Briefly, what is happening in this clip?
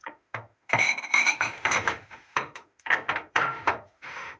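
Glass bowls and a ceramic tray clinking and knocking against each other and on a wooden cutting board as they are moved about: a run of sharp clinks and knocks.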